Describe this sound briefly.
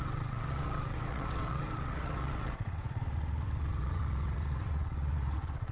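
Motorcycle engine running on a rough off-road track.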